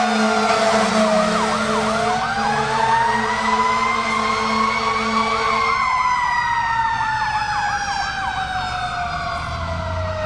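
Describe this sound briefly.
Pierce Quantum fire engine's siren wailing up and down.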